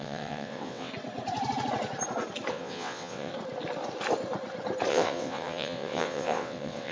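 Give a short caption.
Royal Enfield single-cylinder motorcycle engine idling: a steady run of rapid, even thumps, with a few light knocks over it.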